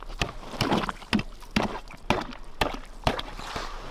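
Ice chisel stabbing down into snow-covered lake ice, chipping out a test hole in ice about two and a half inches thick: eight or so sharp crunching strikes, about two a second.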